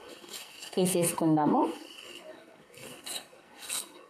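A woman's voice speaks briefly about a second in. Around it, faint scraping and small ticks of a knife blade run along the inside wall of a steel pot to loosen a cake.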